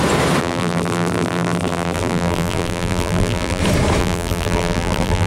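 Pickup truck driving along: steady engine and road-noise rumble, heard from inside the cab in the later part, with a few faint clicks.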